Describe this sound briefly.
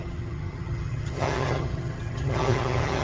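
CNC plasma table's stepper motors whining as the gantry and torch are jogged in five short moves, each a steady pitched whine that starts and stops abruptly, over a steady low rumble.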